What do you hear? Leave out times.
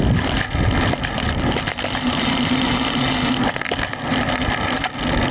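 Wind buffeting the microphone of a bike-mounted action camera moving at about 20 mph: a loud, gusty rush with a steady low hum under it.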